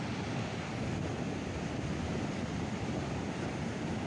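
Ocean surf breaking and washing up the beach, with wind buffeting the microphone, a steady rushing noise throughout.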